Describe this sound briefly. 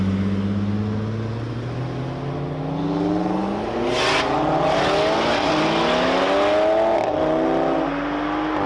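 Turbocharged VR6 engines swapped into Volkswagen Golfs revving and accelerating hard in several short clips one after another, the engine pitch climbing and dropping with each rev and gear change.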